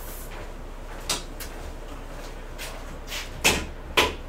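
A few scattered knocks and clacks of things being handled off-camera, like cupboard doors or boxes being moved, with the two loudest about half a second apart near the end.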